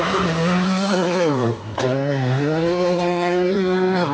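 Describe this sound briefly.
Rally car engines revving hard as the cars pass on a gravel stage, the note rising and falling again and again through gear changes.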